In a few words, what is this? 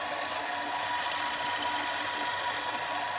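drill press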